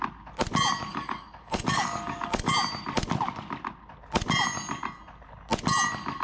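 Gen 5 Glock 29 10mm pistol firing a string of about seven shots, roughly one a second, each followed by the bright ring of a struck steel target.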